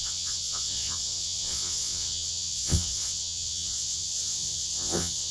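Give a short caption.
Steady high-pitched chorus of insects outdoors, with a few short knocks as things are handled inside a wooden shed.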